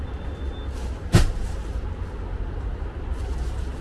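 A steady low rumble with a single sharp knock about one and a half seconds in, the loudest moment.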